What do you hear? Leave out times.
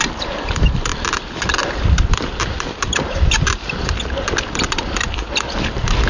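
Cannondale Scalpel mountain bike with a Lefty fork rattling and clicking constantly as it is ridden fast down a rough bike park trail, with uneven gusts of wind rumbling on the microphone.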